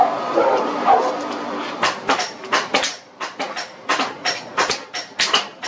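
Rapid hammer blows on a hot steel machete blade on the anvil, starting about one and a half seconds in, roughly four or five sharp strikes a second. A wavering pitched whine is heard before them.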